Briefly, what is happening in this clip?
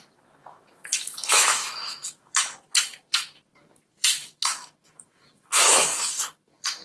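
Wet hand-eating sounds: fingers squishing and mixing rice with lentil dal on a plate, alongside chewing and lip smacks, as a run of many short sharp squelches and clicks.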